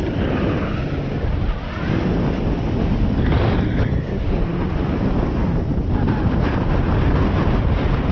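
Wind rushing over an action camera's microphone while snowboarding downhill, with the board's edges scraping and hissing over groomed snow; a louder scrape about three seconds in.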